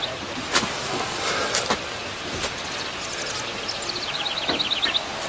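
A small songbird's quick trill of evenly repeated high chirps, heard at the start and again near the end, over quiet outdoor background noise. A few light knocks sound in between.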